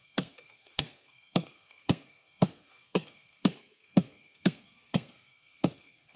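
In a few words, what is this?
palm stalk beating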